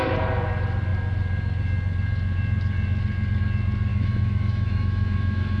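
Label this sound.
train horn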